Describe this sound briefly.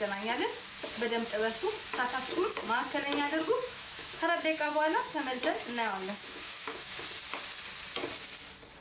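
Wooden spatula stirring diced tomatoes, onions and chilli through hot oil in a non-stick frying pan: the vegetables sizzle while the spatula scrapes across the pan in repeated squeaky strokes.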